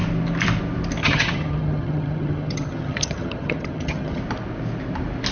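Computer keyboard keys tapped at an irregular pace: scattered single clicks, with a short run of keystrokes about a second in.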